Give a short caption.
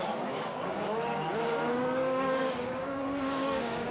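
Several radio-controlled short course trucks racing. Their motors give overlapping whines that rise and fall in pitch as the trucks accelerate and slow through the turns.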